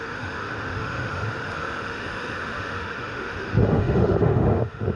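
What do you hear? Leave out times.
Case IH Magnum 380 RowTrac's 8.7-litre six-cylinder diesel running steadily.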